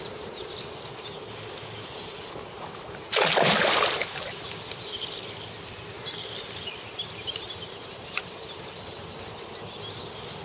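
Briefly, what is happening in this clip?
A hooked rainbow trout splashing at the surface of the water.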